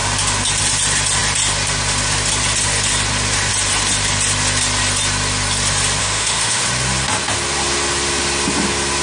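A steady low mechanical hum, like a small motor or fan, which changes to a different, higher hum about six and a half seconds in. It comes with a few scrapes and clicks from carrots being grated by hand.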